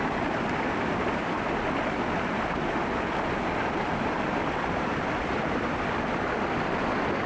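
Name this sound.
stream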